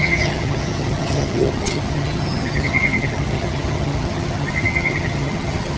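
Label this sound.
animal call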